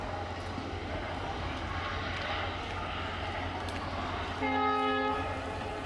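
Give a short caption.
Departing passenger train's locomotive horn.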